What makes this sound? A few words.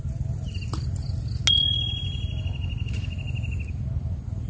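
fishing bell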